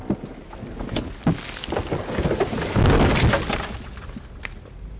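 Several sharp knocks, then a rough rushing noise on the microphone that is loudest about three seconds in, and another knock near the end.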